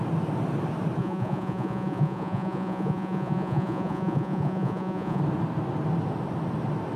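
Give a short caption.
Jet airliner's engines and rushing air heard from inside the cabin during climb-out after takeoff: a loud, steady, deep drone with a faint steady hum on top.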